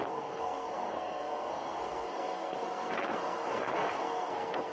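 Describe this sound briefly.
Motor scooter's engine running steadily at cruising speed, heard from the rider's seat with road and wind noise.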